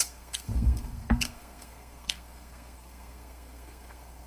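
A few sharp wet clicks and smacks of a person eating with his fingers at his mouth, with a couple of dull low thumps about a second in.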